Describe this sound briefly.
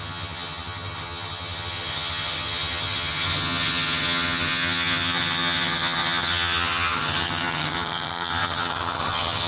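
Engine noise of a passing vehicle.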